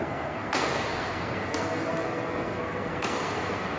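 Badminton rally: sharp cracks of rackets striking a shuttlecock, about three hits roughly a second to a second and a half apart, the first the loudest, over a steady hiss of the hall.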